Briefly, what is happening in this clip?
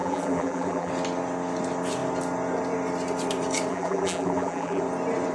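A steady machine hum with several constant tones, under scattered short clicks and scrapes of a knife cutting around the knee joint of a beef round.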